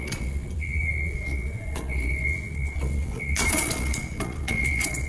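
Metal clinks and rattles as chain-type mole grips are worked round a brass cable gland being tightened, with a sharp cluster of clicks about three and a half seconds in. A steady high beep repeats about once a second throughout.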